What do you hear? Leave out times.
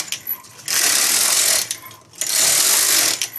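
Knitting machine carriage pushed back and forth across the needle bed, knitting four rows.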